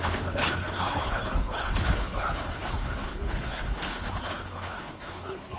Tehran Province, Tehran, Sayyed Vali, Iran - Grand Bazaar Wagons
Bāzār e Bozorg - Grand Bazaar of Tehran is probably the biggest roofed bazaar in the world - a maze with about 10km of corridors.
Hand pulled carts are the most common method of transporting good within the bazaar.